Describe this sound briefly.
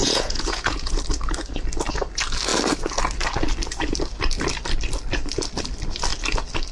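Close-miked eating of braised shellfish in sauce.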